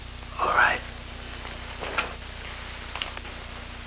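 A man's soft, breathy vocal sounds, like a sigh or whisper, twice: a rising one about half a second in and a shorter one around two seconds. A steady low hum runs under it.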